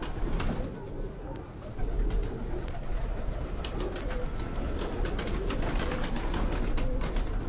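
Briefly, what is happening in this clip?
Domestic pigeons cooing in a wavering, low murmur.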